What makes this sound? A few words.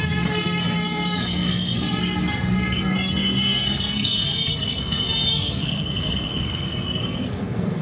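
motorcycles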